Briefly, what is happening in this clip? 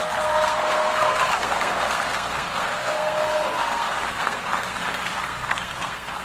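Applause from an audience in a large assembly hall, an even clapping that fades slowly.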